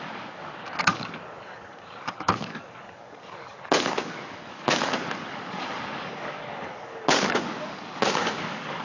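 A series of homemade aerial firework shells bursting: about seven sharp bangs, a second or two apart, each followed by a short echo.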